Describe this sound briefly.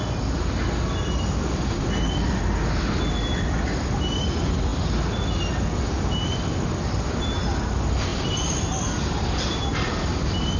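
Outdoor garden ambience: a steady low rumble under a constant high whine.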